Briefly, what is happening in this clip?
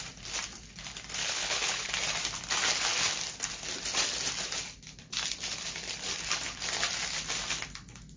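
Small clear plastic bags of diamond-painting drills crinkling as they are handled and sorted into a larger plastic bag.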